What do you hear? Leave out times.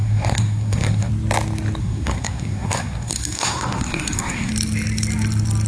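Pop Rocks popping candy crackling and crunching while being chewed in the mouth.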